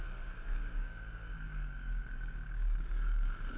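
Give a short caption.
Two dirt bike engines, one of them a small Honda 70 four-stroke, running at low speed and repeatedly revving up and dropping back as the throttles open and close. A few sharp clicks sound along the way.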